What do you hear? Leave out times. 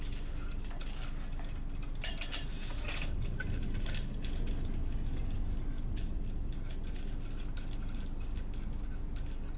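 Sailboat rigging hardware on a Hobie Cat 16 catamaran's mast clicking and clinking as its lines and fittings are handled.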